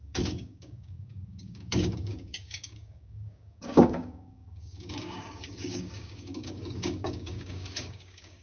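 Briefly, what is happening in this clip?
Outer plastic jacket and paper wrapping of 10/3 Romex cable being peeled and pulled off the wires by hand.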